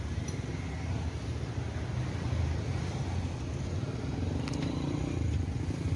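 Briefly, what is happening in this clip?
Roadside street ambience.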